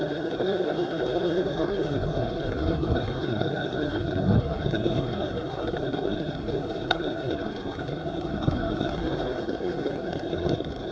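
Engine of a Toyota Hilux rally truck running at speed in the distance as it approaches, under a steady rushing noise. There are two brief knocks, about four and eight seconds in.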